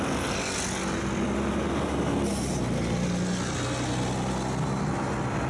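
Road traffic: a large vehicle passing close by with a steady low engine hum over the general road noise, and a short hiss about two seconds in.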